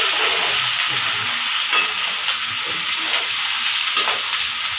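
Chopped onion and garlic sizzling in hot mustard oil in a steel kadhai, stirred with a steel ladle that scrapes and clicks against the pan a few times.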